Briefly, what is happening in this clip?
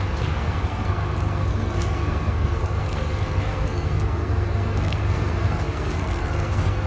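A steady low mechanical hum with scattered light clicks and ticks.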